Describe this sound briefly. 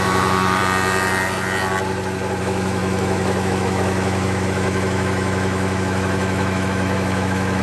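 Bench-top spindle moulder running steadily, its motor holding a constant hum while the spinning cutter head shapes the edge of a hand-fed wooden board with a dense cutting hiss.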